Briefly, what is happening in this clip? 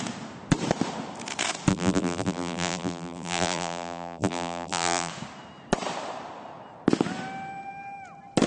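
Fireworks going off in quick succession.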